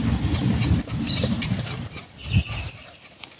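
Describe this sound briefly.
Loose horse trotting and cantering across a grass pasture, its hooves on turf giving dull thuds.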